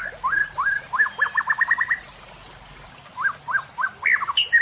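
A small bird chirping: a run of short rising chirps that speeds up to about eight a second, a pause of about a second, then a few more chirps near the end.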